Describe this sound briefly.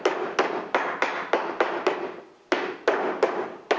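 Corrugated metal roofing panel edges being cut off to chamfer them.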